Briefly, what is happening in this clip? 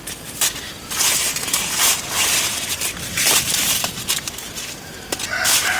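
Rooster crowing.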